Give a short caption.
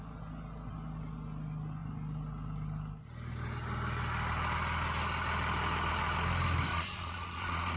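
Bus engine running with a steady low hum, the sound changing abruptly a few times.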